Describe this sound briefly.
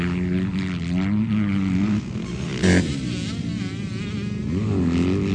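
Motocross dirt bikes running on the track, their engines revving up and dropping back again and again as the riders work the throttle.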